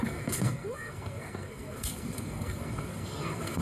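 Sharp wooden knocks of reenactment weapons striking wooden round shields in staged Viking sword-and-spear combat: a few close together in the first second, one about two seconds in and another near the end, over a murmur of voices.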